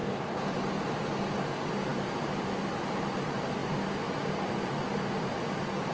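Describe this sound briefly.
Steady rush of jet airliner cabin noise in flight: engine and airflow drone heard from inside the cabin.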